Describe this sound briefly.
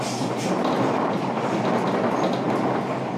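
Fukuoka City Subway 1000N series electric train running, heard from inside the passenger car.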